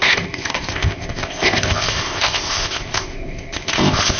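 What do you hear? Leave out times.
A cardboard package being cut and torn open by hand, with its packing crinkling, and irregular tearing, scraping and clattering throughout.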